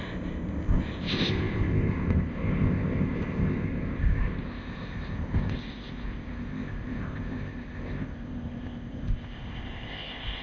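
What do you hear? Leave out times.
Wind buffeting an action camera's microphone in an uneven low rumble, over choppy sea water lapping against a stone harbour quay.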